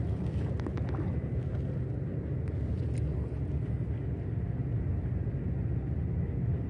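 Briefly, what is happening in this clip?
Steady low rumble.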